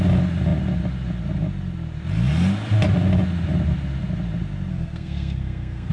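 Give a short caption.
Mercedes-Benz E300 coupe's 2.0-litre turbocharged four-cylinder revved repeatedly at a standstill through an Fi valvetronic exhaust with its valves open. About ten quick blips each rise and fall in pitch, with crackles as the revs drop.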